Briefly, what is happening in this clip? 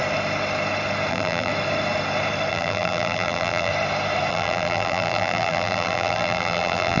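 Aquarium diaphragm air pump running with a steady hum, pushing air through a hose into an inflatable paddling pool.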